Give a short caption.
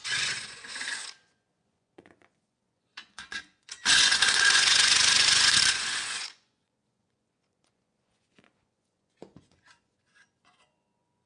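Cordless power driver with a socket extension spinning bolts out of a small engine's sheet-metal cooling shroud.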